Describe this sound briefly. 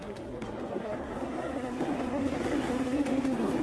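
A train rumbling across a steel bridge, its wheels clattering, growing steadily louder as it approaches.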